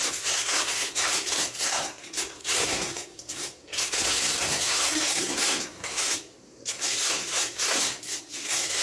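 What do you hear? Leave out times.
Aluminium foil crinkling and metal kitchen tongs clicking and scraping against it, on and off, as baked potato wedges that have stuck to the foil are pried loose.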